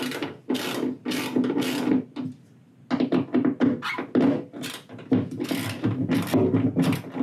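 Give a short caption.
Ratchet driver clicking in quick repeated strokes as a T30 screw holding the trunk lid handle is undone.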